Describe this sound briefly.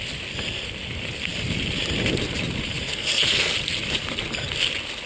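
Mountain bike descending a wet, rocky trail at speed: tyres rumbling over stones and splashing through water running down the track.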